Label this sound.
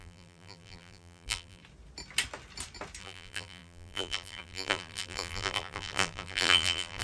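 metal clips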